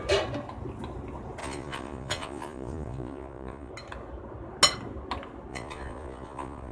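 A spoon stirring yogurt and soaked pakoras in a cut-glass bowl, clinking against the glass in irregular taps, the sharpest clink about four and a half seconds in.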